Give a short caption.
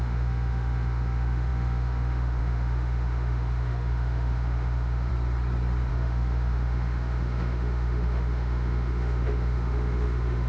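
General Electric front-loading washing machine running its wash, the drum turning and tumbling the load: a steady low motor hum.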